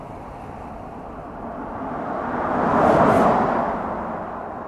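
An all-electric 2026 Mercedes CLA passing by: tyre and wind noise rising to a peak about three seconds in, then fading. No engine note is heard.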